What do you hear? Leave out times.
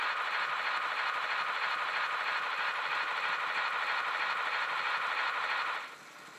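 H0-scale model steam locomotive running on rolling-road rollers, giving a loud, steady, fast rattle.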